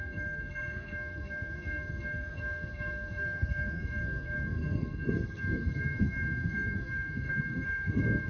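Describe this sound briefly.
Level crossing warning bells ringing steadily over the low rumble of a diesel locomotive creeping toward the crossing at walking pace.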